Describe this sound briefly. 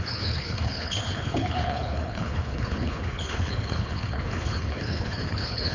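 Background hubbub of a crowd in a large indoor hall over a steady low rumble, with scattered short high-pitched squeaks.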